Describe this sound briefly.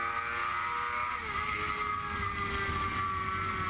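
Yamaha R6's inline-four engine at high revs, heard from the bike over wind rush on the microphone.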